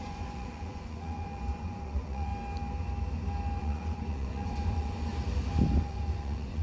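EN57-type electric multiple unit approaching along the track, a low rumble growing steadily louder as it nears. A steady high beep repeats about once a second over it.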